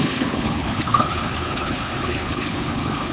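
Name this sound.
car engine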